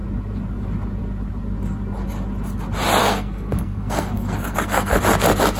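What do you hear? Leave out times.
A knife sawing through a crisp, flaky croissant on a wooden cutting board.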